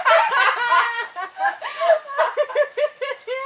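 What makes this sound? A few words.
laughter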